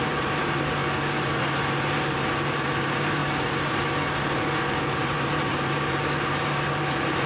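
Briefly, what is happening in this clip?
Tractor engine running at a steady speed, a constant low drone with a thin steady whine on top and no change in pitch throughout.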